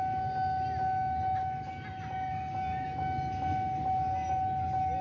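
Railway level-crossing warning alarm sounding one steady high tone without a break, over a low rumble, as the crossing warns of an approaching train.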